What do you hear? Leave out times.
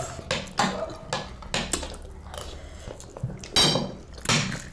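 Metal spoons clinking and scraping against ceramic plates in an irregular run of short knocks and scrapes, as food is scooped up.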